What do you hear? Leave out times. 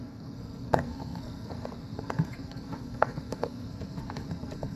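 A small screwdriver turning the little screws back into the top plate of an Audio-Technica AT8416 microphone shock mount.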